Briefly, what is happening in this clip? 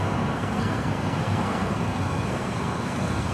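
Tennis serves.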